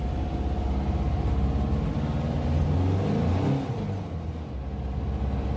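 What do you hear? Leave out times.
VW Baja Bug engines running and revving while driving off-road on a dirt trail, the pitch rising and falling with the throttle.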